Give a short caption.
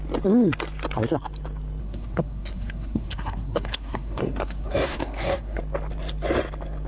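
Close-miked eating sounds: noodles slurped from a paper cup and chewed, with wet mouth clicks and breaths coming in bursts.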